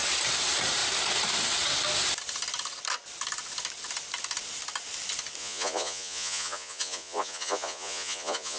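Water sizzling and hissing on a hot stainless steel griddle plate while a metal scraper pushes the cooked-on residue across it, deglazing it clean. The loud sizzle cuts off suddenly about two seconds in, leaving quieter scrapes and clicks of the scraper on the steel.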